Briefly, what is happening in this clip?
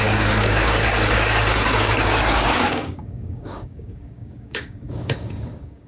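HO-gauge model train running on sectional track: a motor hum under the rumble of the wheels, growing louder.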